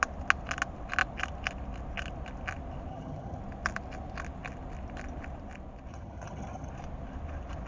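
Hedgehog eating from a food bowl: a quick run of sharp crunching clicks in the first half that thin out and stop about halfway through. A steady low hiss runs underneath.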